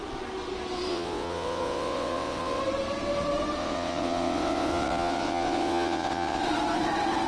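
Treadmill drive motor whining over a steady lower hum, its whine rising slowly and evenly in pitch and growing louder as the belt speeds up.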